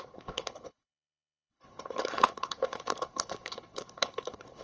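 Plastic packaging bag crinkling as it is handled and pulled off a network switch, with crackly rustles throughout. The sound cuts out completely for about a second, about a second in.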